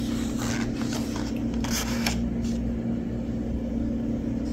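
Paper rustling and crackling as the pages of a large picture book are handled and turned, a series of short rustles in the first half, over a steady low hum.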